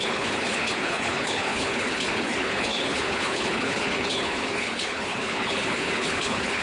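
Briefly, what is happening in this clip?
Commercial gas wok burner running with a loud, steady rush of flame under a wok.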